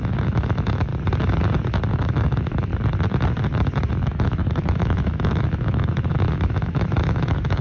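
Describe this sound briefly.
Aerial fireworks display: a dense, continuous barrage of shell bursts, rapid booms overlapping one another without a pause.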